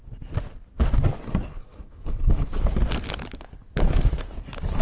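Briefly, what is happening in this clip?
Plastic courier mailer bag crinkling and a cardboard box of disposable face masks being torn open by hand.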